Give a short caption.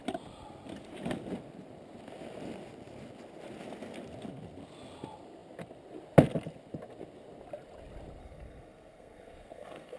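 Oars splashing and sloshing as a small one-man pontoon boat is rowed, with scattered knocks from the oars and frame.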